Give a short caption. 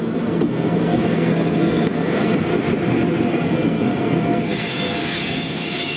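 An oncoming express train passing close on the adjacent track, heard from aboard a moving train.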